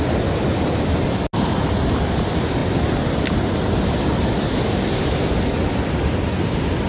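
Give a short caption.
Steady rush of river water spilling over a low weir and through the riffles, mixed with wind buffeting the microphone.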